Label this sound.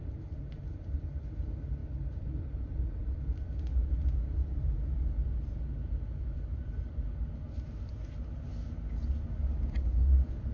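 rumble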